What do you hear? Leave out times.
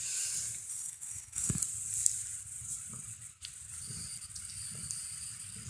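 Soft rustling against a blanket with scattered light taps and clicks as a cat paws and bats at a dangling string.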